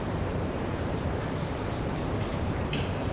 Valenciennes, France - Sewers, underground waterfall
Into the Valenciennes sewers, distant recording of an underground waterfall. Just near the waterfall, you can't hear you screaming as it's very noisy !